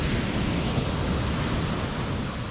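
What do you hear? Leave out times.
Small Pacific Ocean waves washing up the sand at the water's edge.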